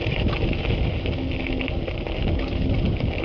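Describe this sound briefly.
Giant Boulder 0 29er mountain bike rolling over a rough dirt trail: tyres crunching over dirt and dry leaves, and the bike knocking and rattling over bumps, under a steady rumble of wind on the microphone.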